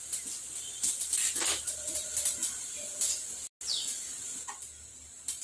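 Mustard seeds popping in a covered pan: scattered small clicks and pops, the loudest a little under one and a half seconds in. A bird gives a short falling chirp about three and a half seconds in.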